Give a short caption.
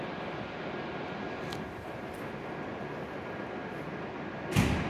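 Steady mechanical hum of a stationary E7-series Shinkansen standing at the platform.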